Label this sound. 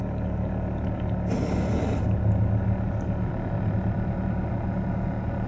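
ROV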